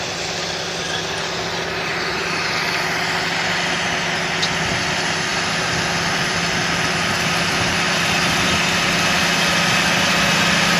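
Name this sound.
tractor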